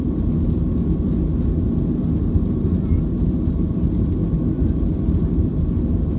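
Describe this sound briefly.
Cabin noise of a Boeing 737-700 taxiing, its CFM56 engines running steadily at low power: a constant low rumble with a steady thin whine over it.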